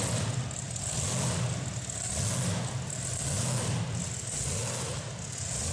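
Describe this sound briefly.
Twin supercharged 426 Hemi V8s running at low speed through open zoomie headers.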